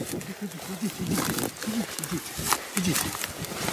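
Low, murmured voices talking quietly, with the swish of footsteps through tall grass.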